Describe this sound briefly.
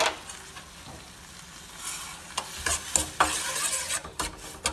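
A steel slotted spoon clinks and scrapes against a steel kadai while roasted moong dal and jaggery are stirred.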